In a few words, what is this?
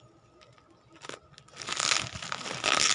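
plastic packaging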